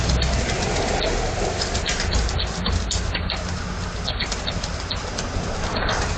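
Outdoor ambience: a steady low rumble with many short chirps and ticks scattered through it.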